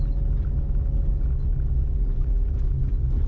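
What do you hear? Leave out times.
Mitsubishi Pajero's 3.0-litre V6 petrol engine running at low, steady revs as the 4x4 crawls along a dirt track, heard from inside the cabin as a deep rumble.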